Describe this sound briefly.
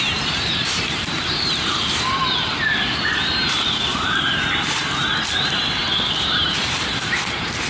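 Several birds chirping and calling over and over, short rising and falling notes, over a steady woodland hiss. Scattered sharp clicks come through now and then.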